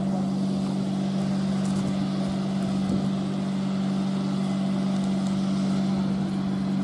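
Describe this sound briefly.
Engine idling: a steady low hum that stays at one pitch.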